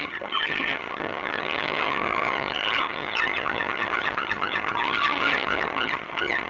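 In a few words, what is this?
bird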